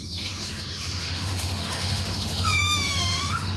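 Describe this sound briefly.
Craft foam sheets handled and rustled on a tabletop, over a low steady hum.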